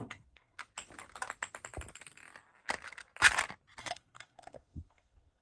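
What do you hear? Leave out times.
Rapid plastic clicking and rattling from a clear plastic toy ball gun as it is worked and loaded with small plastic balls.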